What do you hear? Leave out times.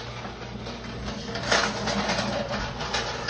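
Irregular knocks and clatter from a manual pallet jack moving a loaded pallet.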